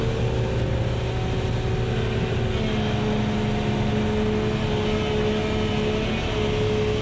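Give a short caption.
Volvo EC380E excavator's diesel engine and hydraulics working under load as the machine digs and swings, the engine note shifting as the load changes.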